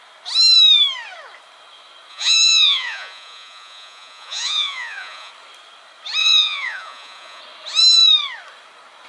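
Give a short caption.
A kitten about three weeks old meowing over and over.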